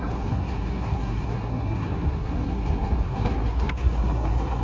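An engine idling steadily with a low rumble, with a couple of light clicks about three and a half seconds in.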